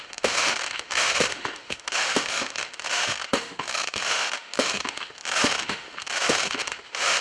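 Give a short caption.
A Bright Star 'Prime Rain' 25-shot, 500-gram fireworks cake firing.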